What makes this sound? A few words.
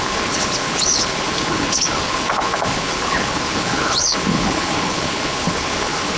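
yellow wagtail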